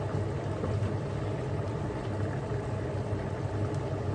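Chicken feet in adobo sauce coming to the boil in a frying pan: steady bubbling with a few faint pops, over a steady low hum.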